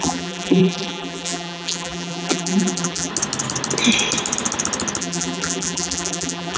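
Computer keyboard typing, faint: a few separate keystrokes, then a quick run of key clicks for about four seconds, ending in one sharper click.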